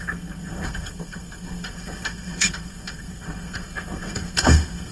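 Hinged boat electrical switch panel being swung back up and closed by hand: small scattered clicks, a sharp click about halfway through and a louder knock near the end as it seats in its wooden frame, over a steady low hum.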